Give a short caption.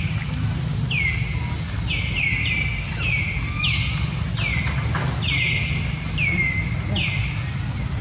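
Outdoor daytime ambience.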